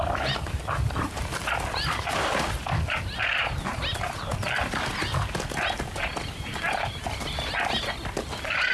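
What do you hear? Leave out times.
Male guanacos fighting.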